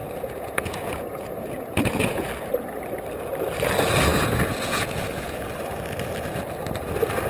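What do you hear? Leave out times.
River current heard from underwater through a waterproof camera housing: a steady, muffled rushing and gurgling, dull with little treble, with scattered light knocks and clicks.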